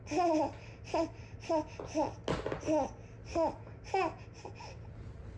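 Baby laughing in a string of about eight short, high-pitched bursts, each falling in pitch, which die away a little past the middle.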